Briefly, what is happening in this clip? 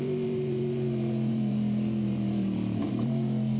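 Corvette C6 sports sedan race car's V8 engine heard from inside the cockpit under hard acceleration, pitch climbing and dropping sharply at each upshift.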